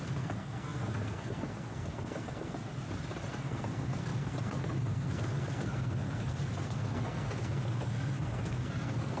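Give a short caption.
Open passenger cars of a small amusement-park train rolling along the track: a steady low rumble and rattle of the wheels, growing a little louder as it goes.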